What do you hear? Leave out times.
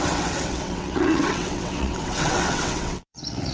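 A steady engine hum with a few short splashes as floodwater is bailed out with a bucket. After an abrupt cut, a motorcycle engine runs as the bike rides through shallow floodwater.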